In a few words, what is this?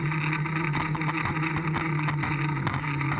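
tricopter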